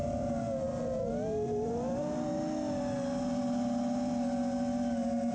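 Brushless motors and propellers of a 6S FPV racing quadcopter (T-Motor Velox V2 2207 1750 kV motors) whining at a fairly steady cruise throttle. The pitch wavers and dips about a second in, then climbs back and holds.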